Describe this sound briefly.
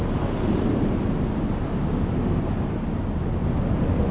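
Strong, steady wind rushing across the microphone with a low, gusting rumble.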